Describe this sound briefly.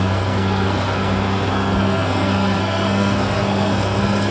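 CAT D6R XL crawler bulldozer's diesel engine running steadily under load while the dozer pushes soil.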